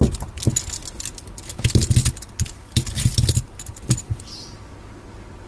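Plastic handlebar switch housings and their wires clattering as one switch is picked out of a tangled pile and handled: a string of sharp clicks and rattles that stops about four seconds in.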